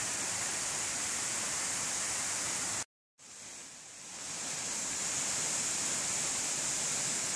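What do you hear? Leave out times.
Small forest waterfall and rocky creek cascade, water rushing steadily.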